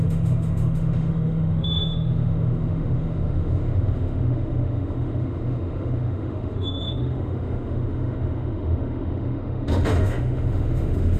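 Otis elevator cab riding up with a steady low hum, two short high beeps about five seconds apart, then a louder burst of noise near the end as the doors open.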